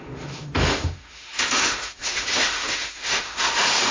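A knock, then a thump about a second in, followed by a run of short rubbing and scraping sounds from things being handled in a kitchen.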